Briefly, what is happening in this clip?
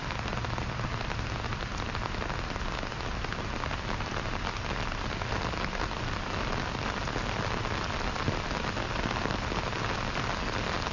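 Heavy rain falling steadily on a flooded lake, a dense even hiss of drops striking the water, with a low rumble coming and going underneath.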